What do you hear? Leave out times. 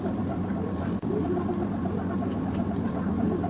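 A steady motor hum, like a room fan running, with scattered small clicks of someone eating by hand from a steel plate: chewing, lip smacks and fingers on metal.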